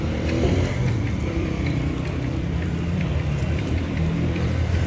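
Steady low engine rumble, like a vehicle idling, with a few faint light clinks.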